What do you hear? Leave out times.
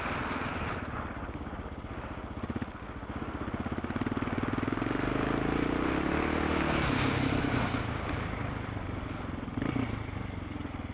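Off-road motorcycle engine heard from onboard at race pace, revving up and down repeatedly with the throttle and gear changes, with several long swells in loudness.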